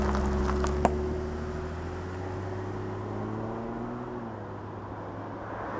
Berlin Wall of Sound, Osdorfer Strasse 080909
Diedersdorfer Heide und Großbeerener Graben, Großbeeren / OT Osdorf, Germany